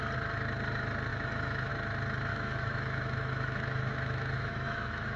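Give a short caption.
Case 442 garden tractor engine running steadily while it drives a front-mounted snowblower, heard from inside the tractor's cab. A few brief clicks or knocks stand out over the steady drone.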